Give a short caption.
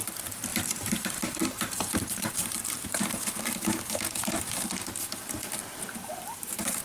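Kittens' paws and claws pattering, tapping and scratching on a cat tower with sisal-rope posts and carpeted platforms.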